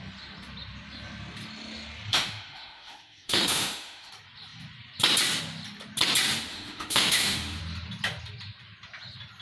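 Pneumatic nail gun firing about five times, fixing a wooden door-frame strip to the wall. Each shot is a sharp crack with a short hiss of air, most of them between about three and a half and seven and a half seconds in.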